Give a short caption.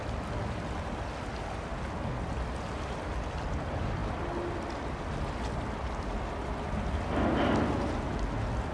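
Outdoor wind and water noise over a steady low rumble.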